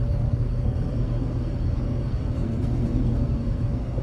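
Steady low hum with a hiss underneath, and a few faint scratches of a coin on a lottery scratch-off ticket between about two and a half and three and a half seconds in.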